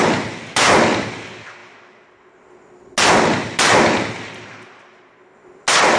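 Stag Arms AR-15-style rifle fired five times in deliberate semi-automatic fire: two quick shots, a pause, two more, then a single shot. Each sharp report trails off in a long echo lasting about a second.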